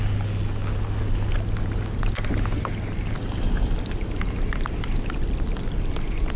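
Small waves lapping against a kayak's hull, over a low steady rumble, with scattered light ticks and clicks, one sharper click about two seconds in.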